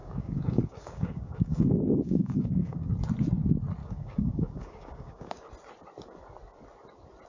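Wind buffeting an uncovered microphone, a gusty low rumble that dies down after about five seconds, with scattered light clicks and knocks.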